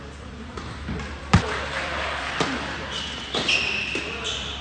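Tennis ball impacts on an indoor hard court, with one sharp, loud hit about a second in. Short high squeaks follow near the end, typical of sneakers on the court surface.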